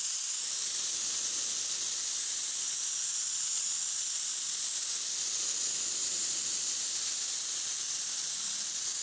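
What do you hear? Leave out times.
Compressed air hissing steadily from a gravity-feed spray gun, blown over a freshly sprayed primer coat to flash it off until it turns matte and is ready for the next coat. The hiss swells and eases slightly as the gun moves.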